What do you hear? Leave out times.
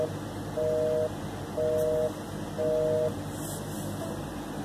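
Telephone busy signal heard through a smartphone's speakerphone.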